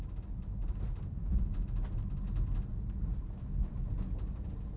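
Great Orme Tramway's cable-hauled tramcar running on its rails: a steady low rumble with scattered light clicks.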